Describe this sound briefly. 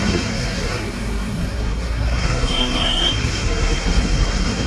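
Truck engine and road noise heard from inside the cab while it drives along.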